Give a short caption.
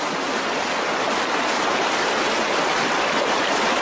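Steady rush of running water, fading in slowly and growing louder throughout.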